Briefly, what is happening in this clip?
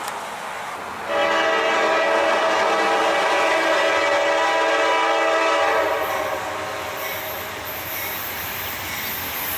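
Norfolk Southern diesel freight locomotive horns sounding a chord of several tones.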